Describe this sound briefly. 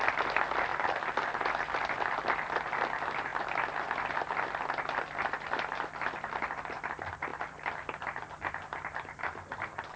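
A brief hush with a low electrical hum.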